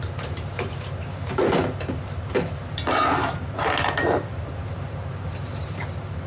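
Scattered light clicks and taps, with a few brief rustling handling noises, over a low steady hum.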